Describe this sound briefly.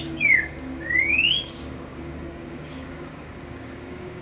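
A bird's whistled call.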